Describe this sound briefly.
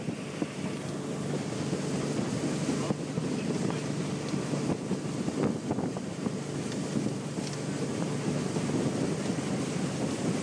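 Motorboat running at speed: steady engine drone mixed with water rushing past the hull and wind buffeting the microphone.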